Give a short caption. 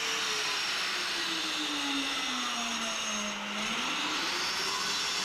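Corded angle grinder with a diamond disc starting up and cutting through a clay roof verge tile.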